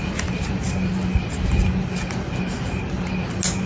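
Small clicks and taps of hands handling a tobacco pipe while it is emptied and repacked, with one sharper click about three and a half seconds in, over a steady low hum.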